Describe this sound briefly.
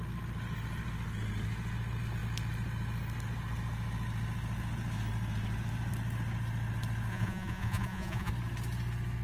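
Diesel engine of a small crawler bulldozer running steadily under load as it pushes through brush, with faint crackling over the engine hum.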